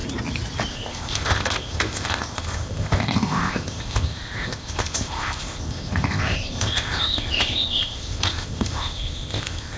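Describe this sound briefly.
Footsteps through grass, with a few faint sheep bleats now and then.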